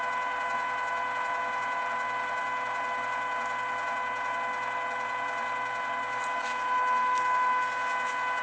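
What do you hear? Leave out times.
Electric meat grinder's motor running steadily with a high whine while it pushes ground chicken through the stuffing tube into sausage casing.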